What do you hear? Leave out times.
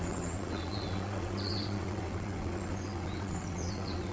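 Narrowboat's inboard diesel engine running steadily under way, a constant low drone, with birds chirping now and then.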